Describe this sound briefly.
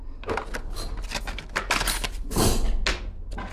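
Irregular clicks, taps and knocks of small parts and tools being handled at a workbench.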